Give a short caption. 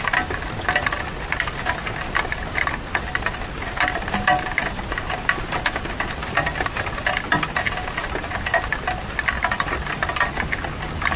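Light rain on a clay tile roof: an uneven patter of drops striking the tiles, with many sharp taps among a steady hiss.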